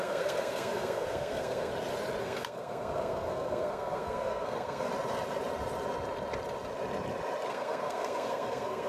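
Outdoor propane burner under a steel stockpot running with a steady flame roar. A metal ladle clicks once against the pot about two and a half seconds in.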